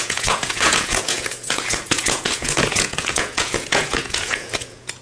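Tarot cards being shuffled by hand: rapid papery snaps and slaps of the cards, several a second, stopping suddenly near the end.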